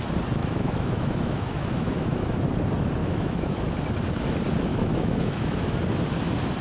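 Wind buffeting the microphone in a steady low rumble, with surf breaking on rocks underneath.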